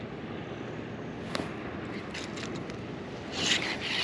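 Fishing tackle being handled close up: a few small clicks, then a louder scraping rustle near the end, over a steady low background noise.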